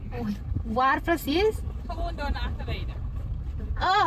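People talking inside a slowly moving car, over the steady low rumble of the car's engine and tyres, with a louder burst of voice about a second in.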